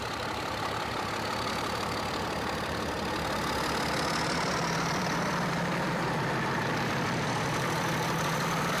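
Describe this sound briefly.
Diesel train working under power.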